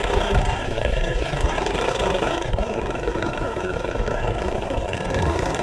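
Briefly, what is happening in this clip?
Kawasaki Ninja 150 R's two-stroke single-cylinder engine running at a steady cruise, with heavy wind rumble on the microphone.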